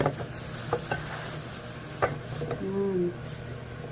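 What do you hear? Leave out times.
Pili fruits knocking against each other and a metal bowl as they are tipped from a plastic bag and handled, with plastic rustling: a few sharp clicks.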